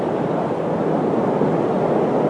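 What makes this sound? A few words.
waves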